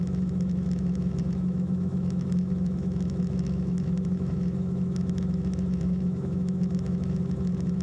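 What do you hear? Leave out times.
Steady engine drone of a light aircraft in flight, heard from inside the cabin.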